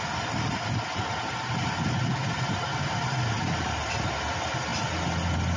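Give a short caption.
A machine running steadily.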